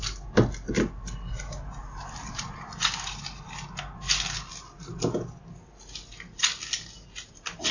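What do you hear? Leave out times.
Gloved hands squeezing and handling pieces of play dough: irregular crinkling and rustling of disposable gloves and squished dough, with a few soft knocks as pieces are set down on paper.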